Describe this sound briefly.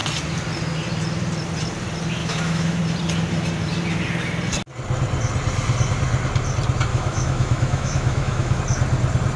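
A vehicle's engine running steadily: a low hum with road noise.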